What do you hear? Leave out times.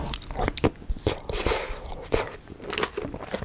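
Close-miked chewing of a mouthful of jjajangmyeon, Korean black bean noodles.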